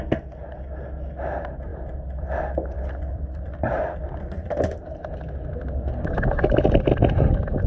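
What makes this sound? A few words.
airsoft gun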